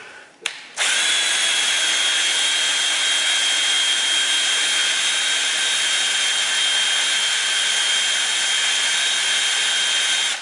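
Cordless drill running at a steady speed for about nine seconds, spinning a wooden stick hard into a wooden board so that it smokes: a friction fire made with a power drill. It is a steady high whine that starts about a second in and cuts off suddenly near the end.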